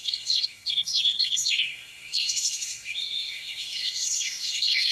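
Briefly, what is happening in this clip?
Songbirds chirping, whistling and trilling in quick succession, with bursts of fast trills.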